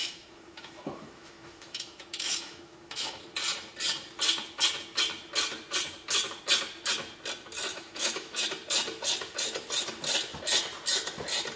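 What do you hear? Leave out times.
Ratcheting wrench clicking back and forth as it tightens the clamp bolt on the turbocharger's downpipe joint, in short rasping strokes.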